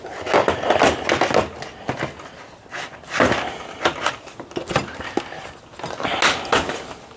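Rad Power Bikes e-bike battery pack being slid back into its frame mount: scattered plastic clicks, knocks and scrapes, with sharper knocks near the start and again about six and a half seconds in.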